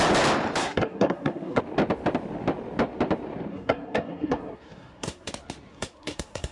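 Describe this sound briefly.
A volley of shotgun fire from several hunters shooting at once at a flock of Canada geese.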